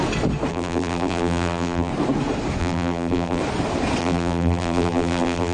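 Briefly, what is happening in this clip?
Passenger train running along the line, a steady loud noise of wheels on the rails, heard from inside the carriage through an open window.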